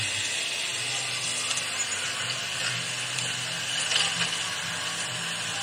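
Radio-controlled toy excavator running as it drives and slews on loose soil: a steady low engine-like hum that wavers in pitch near the start, with a small click about four seconds in.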